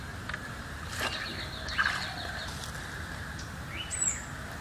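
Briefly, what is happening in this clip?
Birds calling and chirping in rural outdoor ambience.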